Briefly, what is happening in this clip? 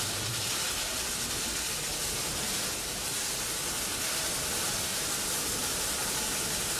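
Open passenger car of a narrow-gauge steam train running along the track: the steady, even noise of the moving train and its wheels on the rails.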